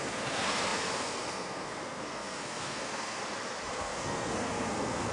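Sea surf breaking and washing up a sandy beach, with wind buffeting the microphone. A wave's wash swells about half a second in, eases off through the middle, and builds again near the end.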